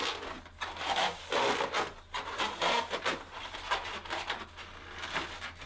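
Two inflated 260 latex modelling balloons squeaking and rubbing against each other as they are twisted together into a spiral, in a run of irregular creaks and squeals.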